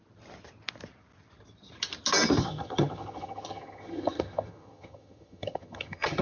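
Handling noise from a phone camera being moved and repositioned by hand: rubbing and knocking close to the microphone, with a loud knock about two seconds in and a sharp click near the end.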